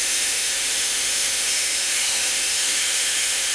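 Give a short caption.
Electric drill with a small bit boring out the stripped hex socket of an Allen screw, running steadily at an even pitch. The screw metal is soft and cuts easily.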